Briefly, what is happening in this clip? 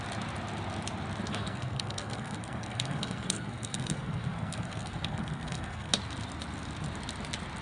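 Wood fire crackling in an offset smoker's firebox, with sharp pops scattered throughout.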